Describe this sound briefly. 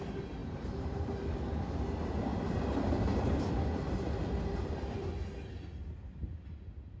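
Freight train cars rolling past, steel wheels running on the rails.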